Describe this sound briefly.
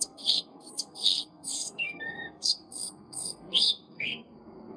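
Caged sabiá-preta (black thrush) singing.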